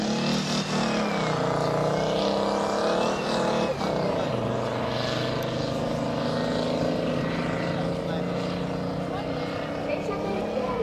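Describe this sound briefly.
Type 87 self-propelled anti-aircraft gun's diesel engine running as the tracked vehicle drives, its revs rising and falling again and again, with a thin high whine wavering above it.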